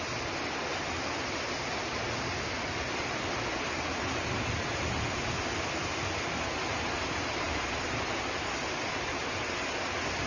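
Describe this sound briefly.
Heavy rain pouring down steadily, a dense even hiss.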